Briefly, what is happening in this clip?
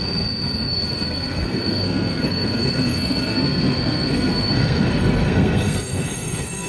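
Empty Norfolk Southern gondola cars rolling through a curve, their wheel flanges squealing in a steady high-pitched tone over the rumble of the wheels on the rails; the squeal comes from the wheels grinding against the rail on the curve.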